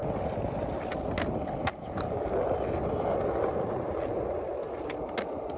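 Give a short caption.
Skateboards rolling on smooth concrete, with grinds and slides along a concrete ledge and a metal flat rail. Sharp clacks of tails popping and boards landing come at irregular intervals.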